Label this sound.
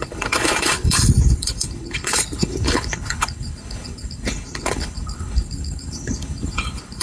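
rustling and clinking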